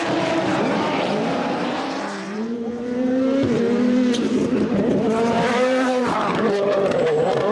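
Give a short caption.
Drift cars' engines revving up and down hard, with the tyres squealing as they spin and slide sideways.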